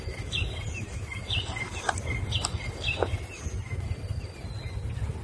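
Forest ambience with scattered high chirps, a faint steady high tone and three quick steeply falling whistles about two to three seconds in, over a steady low rumble.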